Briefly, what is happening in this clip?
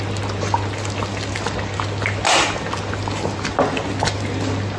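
A wooden spoon stirring thick rice porridge in a stone-coated pot.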